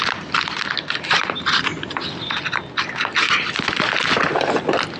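Plastic packet of soft plastic worms crinkling and crackling as it is handled, in quick irregular crackles that are loudest around the fourth second.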